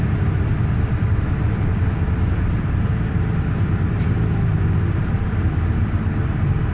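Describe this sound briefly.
Bus engine and road noise heard from inside the cabin as the bus pulls away.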